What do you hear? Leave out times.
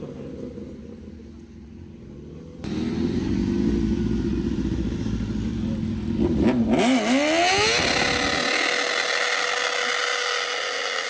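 High-performance car engines revving as cars pull out: a BMW M3 sedan's engine rising and falling.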